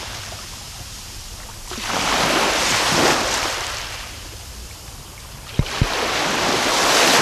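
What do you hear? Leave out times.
Small waves washing up on a sandy beach.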